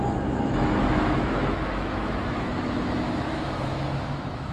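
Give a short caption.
Diesel articulated lorries driving through a road junction one after another, engines pulling and accelerating, with tyre noise and passing cars.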